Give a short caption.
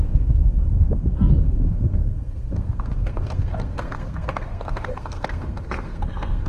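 A tennis rally on a clay court.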